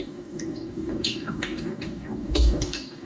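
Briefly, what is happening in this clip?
Close-miked eating sounds.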